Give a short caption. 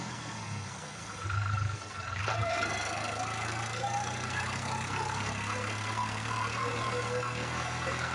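New Holland tractor's diesel engine running as it drives, heard from the driver's seat.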